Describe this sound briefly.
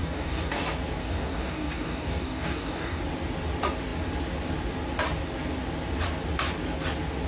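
A metal spoon stirring ground meat in a nonstick skillet, knocking and scraping against the pan several times.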